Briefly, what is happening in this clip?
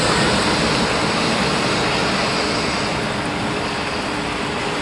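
Single-deck diesel buses pulling past at low speed: engine running and tyre noise over steady town traffic, with a steady low hum underneath. The noise swells a little as each bus passes.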